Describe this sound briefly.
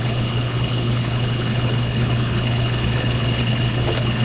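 Glutinous rice pretzels deep-frying in hot oil: steady bubbling and sizzling over a constant low hum, with a few light clicks of metal tongs.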